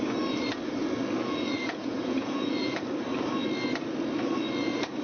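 Hydraulic forging press built from a 7.5-ton log splitter running steadily as its ram squeezes a hot steel billet, with a sharp, ringing tick about once a second.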